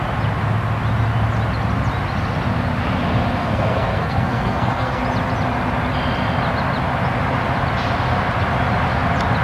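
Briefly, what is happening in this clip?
Steady low outdoor rumble with a few short, high calls over it.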